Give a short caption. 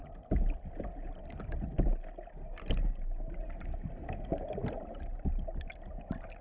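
Whitewater rushing and bubbling around a submerged GoPro camera, heard from underwater as a churning rumble with many sharp knocks and splashes.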